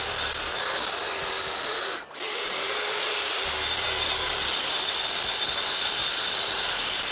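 Festool TSC 55 KEB cordless track saw running and cutting along its guide rail through a thick elm slab. The saw's steady noise breaks off briefly about two seconds in, then carries on.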